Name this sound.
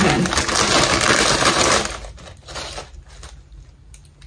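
potato chip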